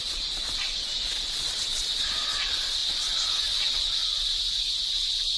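Chorus of many cicadas chirring in the trees: one steady, high-pitched shrill drone that holds an even level throughout. It is the males calling to attract females.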